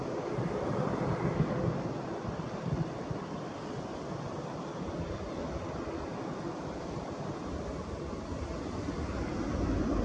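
Twin-engine jet airliner's engines heard from behind, a steady loud rush that swells louder and deeper near the end as the engines spool up.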